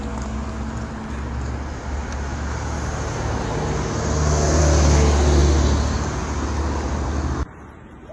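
Road traffic: a car passing by on the road alongside, swelling to a peak about five seconds in and then fading, over a steady low rumble. The sound cuts off suddenly near the end.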